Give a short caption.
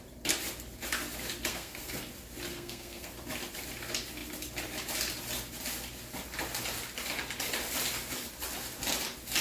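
Irregular rustling, clicks and knocks of someone moving about and handling things.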